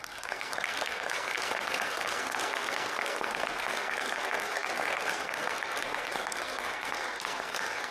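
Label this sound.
audience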